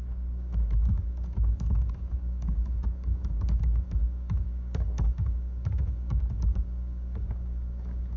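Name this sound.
computer keyboard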